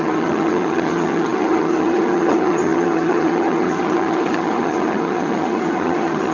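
A steady, unchanging hum with one constant low tone and a constant high hiss over it, the kind of sound a running motor or fan makes, with a few faint ticks.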